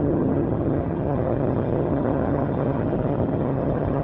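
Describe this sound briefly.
Jet engine noise of two fighter jets climbing away just after takeoff, a steady, loud rush of noise that holds at one level throughout.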